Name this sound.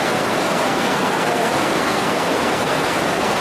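rain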